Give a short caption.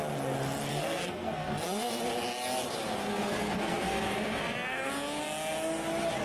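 Drift car's engine revving up and down hard while its rear tyres squeal and skid through a sustained drift.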